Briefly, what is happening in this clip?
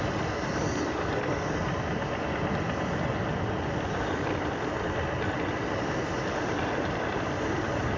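Steady ride noise from a Segway Ninebot Max G2 electric scooter in motion: wind rushing over the microphone and the tyres rumbling over the trail, heaviest in the low end. A faint thin whine runs under it.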